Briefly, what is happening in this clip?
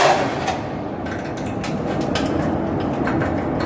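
Sharp metal clanks and knocks from tools and bolts against an exhaust blower fan motor and its mounting as the motor is fitted in place, coming in about four short clusters with brief ringing, over a steady background noise.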